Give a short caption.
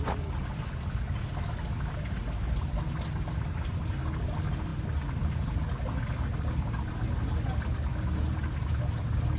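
Water trickling and pouring steadily over a low rumble.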